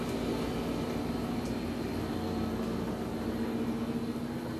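Steady mechanical hum of a running appliance, with a low rumble under a faint steady whine.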